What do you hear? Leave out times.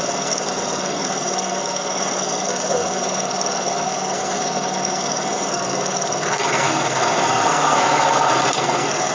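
Scroll saw running with a steady motor hum.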